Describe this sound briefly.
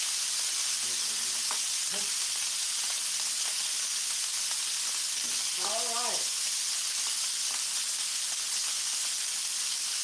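Steaks searing in hot oil in cast iron skillets.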